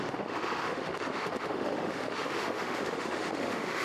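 Metra commuter train rolling past: a steady noise of wheels on rails, with scattered clicks in the first couple of seconds.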